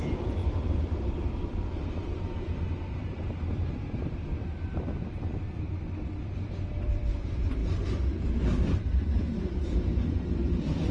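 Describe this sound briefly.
Electric tram-train running along the railway, heard from inside the cab: a steady rumble of wheels on rail, with the traction motors' faint whine drifting slowly in pitch and scattered clicks and knocks over the track.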